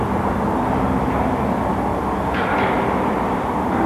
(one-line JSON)
{"title": "City of Brussels, Belgium - Listening to trains through a metal fence and contact microphones", "date": "2013-03-27 15:55:00", "description": "I attached two contact microphones (both made by Jez Riley French) onto the metal fence at the back of the skateboarding park, in order to listen to the vibrations of trains passing. The metal fence collects many other environmental sounds, so that as you stand and listen to the contact microphones you hear not only the trains but also the atmosphere of the skateboarding park.", "latitude": "50.84", "longitude": "4.35", "altitude": "30", "timezone": "Europe/Brussels"}